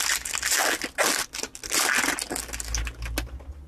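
Foil-plastic wrapper of a Topps baseball card jumbo pack being torn open and crumpled by hand: a run of irregular crinkling crackles.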